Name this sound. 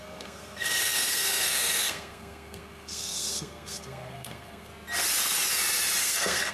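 drill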